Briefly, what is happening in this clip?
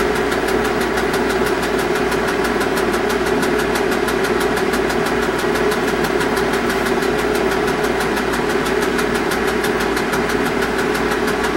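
Film projector running steadily: an even motor whir with a fast, regular chatter from the shutter and film transport.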